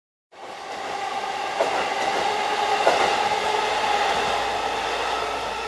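Keihin-Tohoku Line electric commuter train passing, its wheels clacking sharply over rail joints twice, about one and a half and two and a half seconds in. The running noise then eases off as it goes by.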